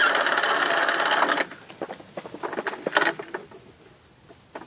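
Vintage Mattel See 'n Say 'The Farmer Says' toy winding down with a dense mechanical whir for about a second and a half, then scattered faint clicks and knocks as hands grip the toy and work its arrow and lever.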